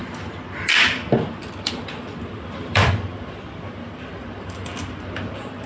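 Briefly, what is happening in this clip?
Raw crabs pulled apart by hand over a pot of crab pieces: a handful of short sharp cracks and knocks of shell.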